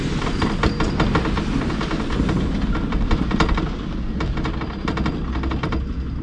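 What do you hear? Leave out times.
Poma chairlift haul rope and chair grips running over tower sheaves: fast runs of rattling clicks, like a train's clickety-clack, over a steady low rumble.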